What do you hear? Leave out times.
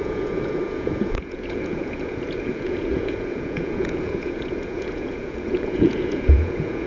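Muffled underwater sound picked up by a GoPro in its waterproof housing.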